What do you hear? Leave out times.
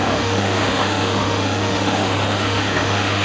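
Toro ProGrind 2000 tub grinder running under load: a steady low diesel drone beneath the constant noise of the tub grinding wood waste.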